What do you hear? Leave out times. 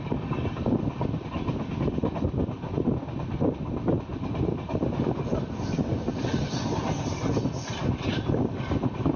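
Passenger train coach running at speed, heard from its open doorway: a steady rumble of wheels on rails with rapid clickety-clack from the wheels over the rail joints.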